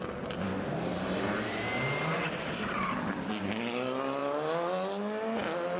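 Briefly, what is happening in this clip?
Rally car engines revving hard as the cars race past, the pitch climbing through the gears again and again and dropping back between shifts and on lift-off.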